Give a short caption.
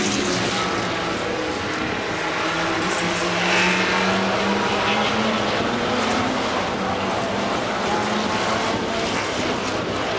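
Engines of vintage Formula One racing cars passing at speed one after another, each note rising and falling as the car goes by and changes gear.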